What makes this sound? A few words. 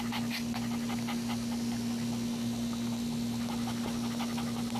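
dog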